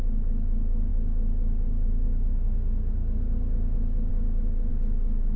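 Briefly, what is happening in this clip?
Route bus running, heard from inside the cabin at the front: a steady low engine and road rumble with a constant hum.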